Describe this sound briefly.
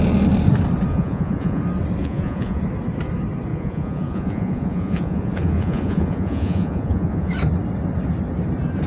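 Car interior while driving: steady engine and road rumble, with scattered light clicks and knocks.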